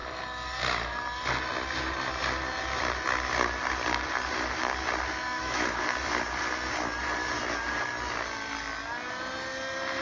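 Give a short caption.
Glow-fuel (nitro) engine of a SAB Goblin 700 radio-controlled helicopter running steadily in flight, its pitch held nearly constant by a Maxx flybarless governor keeping head speed.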